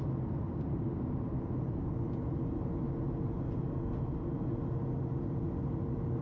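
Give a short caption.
Steady cabin noise inside a Boeing 737 MAX 8 on descent, from its CFM LEAP-1B turbofan and the rush of air past the fuselage, heard from a seat ahead of the wing.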